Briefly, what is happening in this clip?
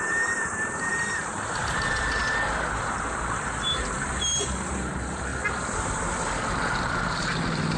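Motorcycle on the move: steady wind and road rush with the bike's engine running underneath.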